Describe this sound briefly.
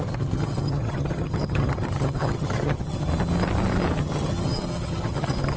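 DJI Phantom quadcopter's motors and propellers whining as heard from the camera mounted on the drone, their pitch wavering as it manoeuvres.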